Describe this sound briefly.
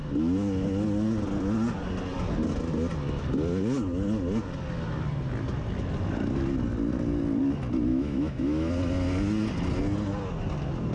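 Off-road racing engine at race pace, revving up and dropping back again and again as the rider works the throttle and shifts.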